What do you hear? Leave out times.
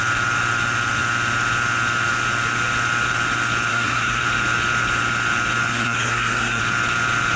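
Antique outboard motor running steadily at cruising speed, heard from aboard the small aluminium boat it drives.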